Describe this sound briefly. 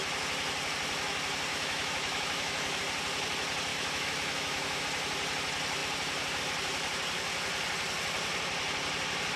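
Large band sawmill running, its band blade cutting lengthwise through a big timber log with a steady, dense sawing noise over the machine's drone.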